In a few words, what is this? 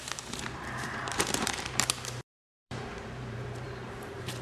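plastic packaging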